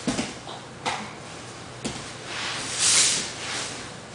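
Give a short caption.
Bodies and clothing scuffing, rustling and thudding on a foam grappling mat as two men wrestle.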